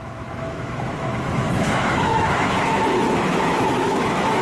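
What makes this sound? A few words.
train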